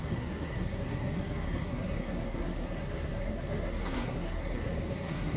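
Bag-loading belt conveyor running: a steady machine rumble with a constant high whine and a lower hum, and a faint knock or two.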